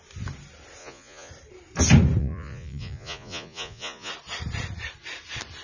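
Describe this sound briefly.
Knocks and thumps inside a locomotive cab.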